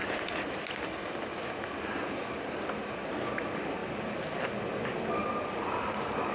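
Shoelaces and canvas sneaker being handled while a kitten paws at them: light rustling with a few sharp clicks, the loudest right at the start and about half a second in.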